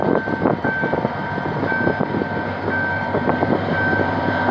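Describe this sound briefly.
A GM GT22 CW-2 diesel-electric locomotive.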